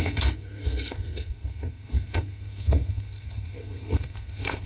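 Scattered light clicks and taps of a tubing cutter being handled on half-inch copper pipe, over a low steady hum.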